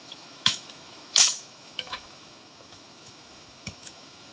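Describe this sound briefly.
Dry sticks and twigs snapping and cracking as they are broken and handled by hand.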